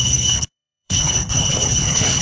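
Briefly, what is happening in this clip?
Steady, high-pitched insect drone held on two even tones, over a low background rumble with a few faint clicks.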